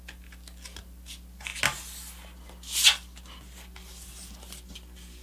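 A sheet of paper being folded and creased by hand: faint rustling and small ticks, with two short, louder swishes about one and a half and two and a half seconds in.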